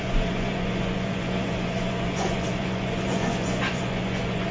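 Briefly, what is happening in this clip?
Self-serve push-button coffee machine running as it makes a drink into a paper cup.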